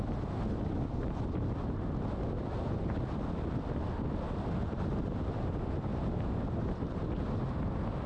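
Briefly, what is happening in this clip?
Steady rumble of road and wind noise from a moving car, with wind buffeting the microphone.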